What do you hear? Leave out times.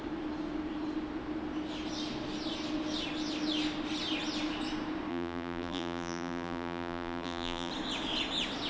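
Boeing 787's jet engines running at taxi power, a steady low hum, with small birds chirping in two spells.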